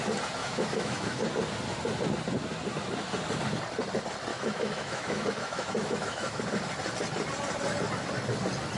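A passenger train rolling slowly, heard from an open coach doorway: steady running rumble with an irregular clatter of wheels knocking over the rails, several knocks a second.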